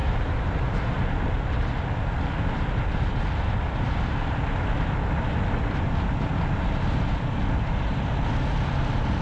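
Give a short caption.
Steady low road rumble from a vehicle driving along a city street.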